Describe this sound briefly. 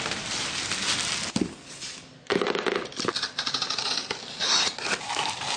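Metal parcel locker doors being handled.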